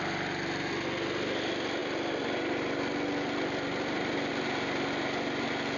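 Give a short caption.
Small push-mower engine running steadily after a new carburetor diaphragm kit has been fitted. Its blade, which has a twist in it, makes the mower vibrate quite a bit.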